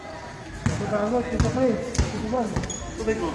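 A basketball bouncing on a concrete court: a few single dribbles about two-thirds of a second apart, with voices talking in the background.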